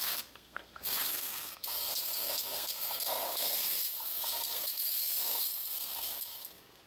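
Aerosol brake cleaner hissing as it is sprayed onto drum brake shoes and into the brake drum. There is a short burst, a second short burst about half a second in, then one long spray of about five seconds that stops a second before the end.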